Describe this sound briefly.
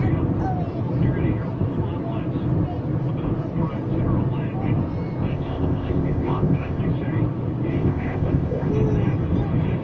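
Steady rumble of a car's engine and tyres on the road, heard from inside the cabin while driving at road speed.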